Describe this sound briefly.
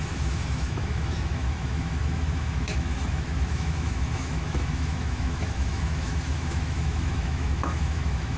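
Wooden spatula stirring scrambled eggs in a nonstick frying pan, with a few light taps of the spatula against the pan.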